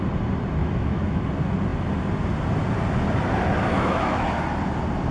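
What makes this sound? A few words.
traffic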